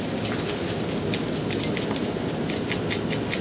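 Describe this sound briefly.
Boxer puppy stirring in its crate as a hand pets it: soft rustling with a scatter of small clicks and taps.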